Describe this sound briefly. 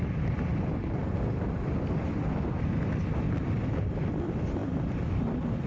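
Loud, steady wind rush buffeting the microphone of a motorcycle under way.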